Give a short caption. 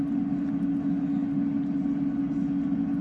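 Steady hum of a kitchen appliance fan with one constant low tone, and faint scrapes of a spatula stirring thick cauliflower and cheese sauce in a metal pot.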